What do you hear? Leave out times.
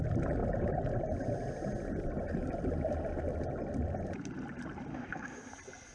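Scuba breathing heard underwater: regulator hiss and gurgling exhaled bubbles in a rough, repeating rhythm of breaths.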